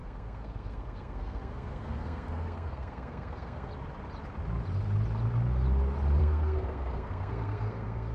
Berlin: Vermessungspunkt Maybachufer / Bürknerstraße - Klangvermessung Kreuzkölln ::: 17.05.2011 ::: 17:59